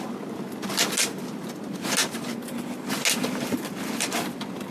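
Small metal clicks and clinks as bolts and parts from a Type 9 gearbox casing are handled and set down in a plastic parts tray, about half a dozen separate sharp clicks spread out one after another.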